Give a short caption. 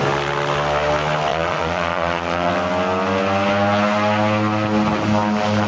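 De Havilland Canada DHC-6 Twin Otter's twin turboprop engines and propellers running loud as the aircraft moves off.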